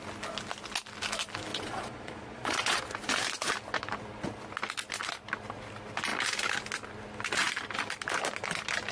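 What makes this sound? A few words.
plastic packaging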